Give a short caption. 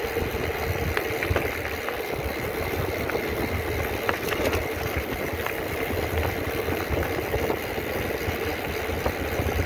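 Wind buffeting the microphone and tyre rumble of a mountain bike rolling fast down a rough gravel road: a steady, loud rushing noise.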